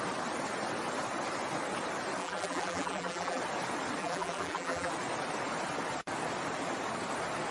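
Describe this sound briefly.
A shallow stream running over rocks in small cascades, a steady, even rush of water.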